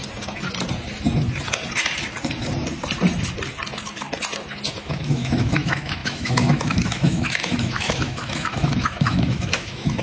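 Dog chewing and smacking on food taken from a hand, with many quick wet clicks of the mouth and jaws.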